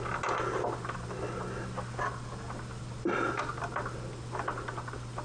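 Light clicks, taps and scrapes of a motorcycle's front brake caliper being slid onto its disc rotor by gloved hands, metal against metal, with one sharper knock about three seconds in.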